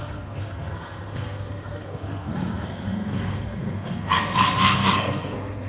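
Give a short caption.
A steady, finely pulsing high-pitched insect trill over a low hum.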